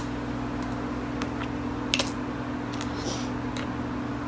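Small items dropped one at a time into a plastic bottle partly filled with rice, giving a few faint, scattered clicks and ticks over a steady low hum.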